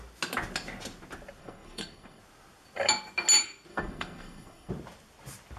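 Metal tools and parts being handled, a scatter of clicks and knocks with two sharp, ringing metal clinks about three seconds in.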